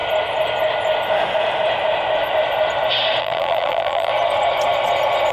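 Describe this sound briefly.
Model E6 diesel locomotive's onboard sound system playing a steady diesel engine drone through its small speaker as the train pulls along the layout.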